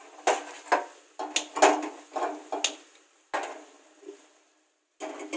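A gas stove burner being lit with a spark lighter: a run of sharp clicks and knocks, each followed by a short rush of hiss, until the burner catches.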